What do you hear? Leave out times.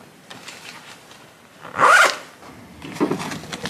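Zipper of a fabric pencil case being pulled, amid small clicks and taps of pens and the rustle of a spiral-bound notebook being handled and opened on a desk.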